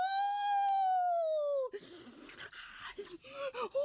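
A long, high vocal whine that rises and falls in pitch over about two seconds and stops suddenly, followed by shorter whimpers among crackling, rustling sounds.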